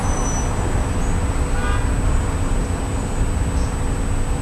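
Steady low rumble of room background noise, with a thin, steady high whine above it.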